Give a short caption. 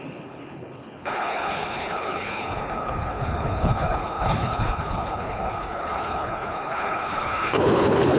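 Jet aircraft engines running on a flight line, heard across cuts between shots.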